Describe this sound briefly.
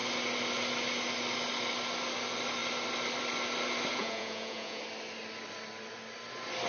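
Hoover Elite Rewind upright vacuum cleaner running, a steady motor whine over rushing air that shifts in tone and loudness as it works.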